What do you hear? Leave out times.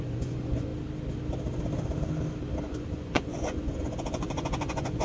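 FPR Himalaya v2 ultra-flex-nib fountain pen scratching across sketchbook paper in short, irregular strokes, with scattered light ticks as the nib meets the paper, over a steady low hum.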